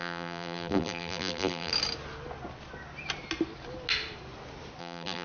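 Hands handling a small can and a clear cup: a scatter of light clicks and taps, with a brief ringing clink about two seconds in.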